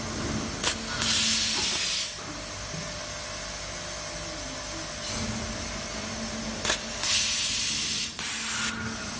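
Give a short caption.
A handheld automatic cable tie gun and its feed system tying nylon cable ties around a bundle.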